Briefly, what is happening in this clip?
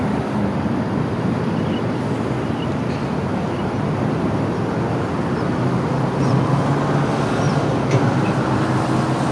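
Steady road traffic from cars and buses, an even hum with engine tones rising and fading under it.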